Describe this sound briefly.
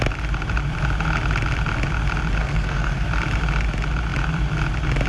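Piper PA-25-235 Pawnee's 235 hp six-cylinder Lycoming engine and propeller running loud and steady, heard from inside the cockpit.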